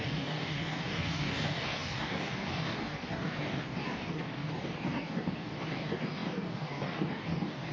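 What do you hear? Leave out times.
Freight train hauled by an EF200 electric locomotive passing close by, with a long rake of Koki container flatcars. A steady rumble of the wagons is punctuated by rapid clickety-clack of wheels over the rail joints.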